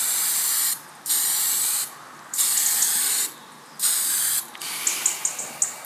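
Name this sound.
spray can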